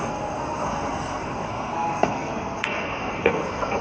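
Pool shot: a light tap of the cue tip on the cue ball, then a sharp clack as the cue ball strikes an object ball about half a second later, then another knock and a faint one near the end as the balls reach the pocket or rail. Steady hall noise underneath.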